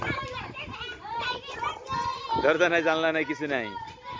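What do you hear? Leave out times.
Several boys shouting and calling out to one another outdoors.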